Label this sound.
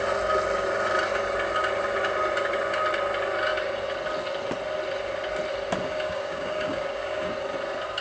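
wire stripper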